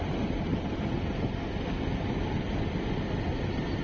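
Steady wind rushing over the microphone of a moving two-wheeler, over a low rumble of engine and road noise.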